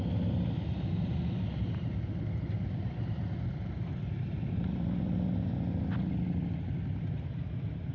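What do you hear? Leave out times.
Procession of touring motorcycles riding slowly past one after another, their engines running in a loud, steady, overlapping low drone.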